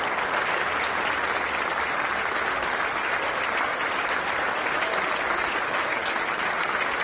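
Tennis crowd applauding steadily at the end of the match.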